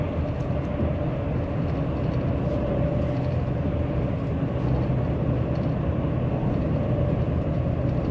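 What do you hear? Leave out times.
Road and engine noise inside a moving bus: a steady low rumble.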